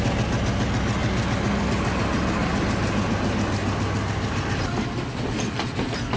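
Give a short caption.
Sri Lankan diesel trains running past in several cut-together clips, a steady low engine sound with wheels clicking over the rail joints.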